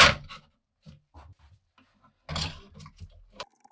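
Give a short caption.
Workshop tool sounds.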